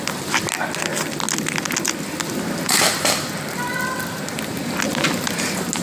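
Scattered sharp cracks and ticks of airsoft gunfire and BBs striking branches, with one loud crack about three seconds in, over light rustling of brush.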